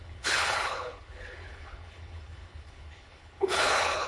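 A man breathing hard while straining in an isometric towel pull: two strong, hissing exhales about three seconds apart, the second near the end.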